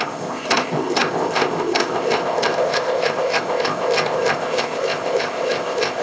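Bernina domestic sewing machine running steadily while free-motion quilting: a motor hum with a rapid, even ticking of the needle strokes.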